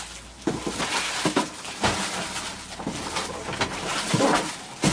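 Plastic-wrapped photo umbrellas handled and pulled out of a cardboard box: irregular rustling of the plastic sleeves with light knocks against the box.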